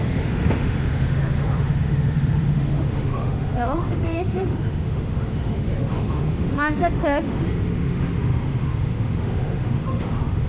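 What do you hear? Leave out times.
Street traffic with motor scooters and cars driving past, their engines swelling as they pass, and people's voices close by.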